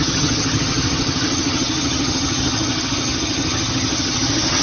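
Fuel nozzle flow-test bench running: a steady machine hum under a high hiss as test fluid sprays from the row of nozzles.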